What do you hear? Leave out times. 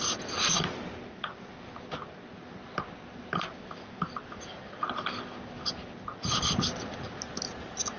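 Handling noise from a handheld camera carried while walking: irregular scratching and rubbing with scattered sharp clicks.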